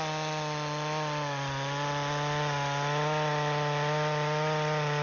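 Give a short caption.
Cheap Chinese-made two-stroke petrol chainsaw cutting into wood, starting suddenly and running loud and rough under load.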